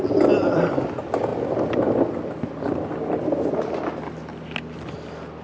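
Rustling and scraping handling noise as a hand-held camera is moved out from under a raised car, with a few small clicks.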